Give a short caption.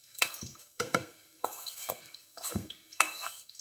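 Wooden spatula scraping and knocking against a frying pan as cooked tomato sauce is scraped out into a plastic jug: a series of uneven taps and scrapes.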